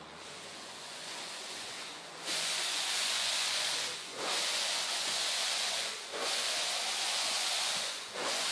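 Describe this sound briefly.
Concrete pump at work.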